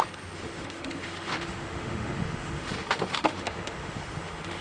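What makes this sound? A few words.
fish splashing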